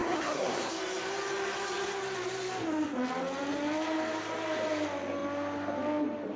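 Drift car's engine held high in the revs as it slides with tyres squealing and smoking; the revs dip briefly about two and a half seconds in and build again. The tyre noise fades near the end as the car pulls away.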